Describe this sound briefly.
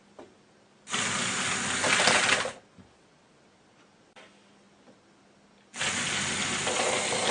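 LEGO EV3 tank robot's electric motors, gearing and plastic tracks whirring as it is driven by remote control.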